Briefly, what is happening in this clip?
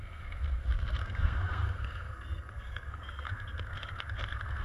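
Airflow of paragliding flight buffeting the camera's microphone, a steady rushing wind noise.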